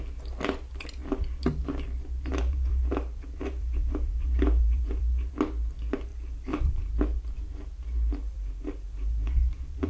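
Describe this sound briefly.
A person biting off and chewing a chunk of dry edible Orsk clay close to the microphone.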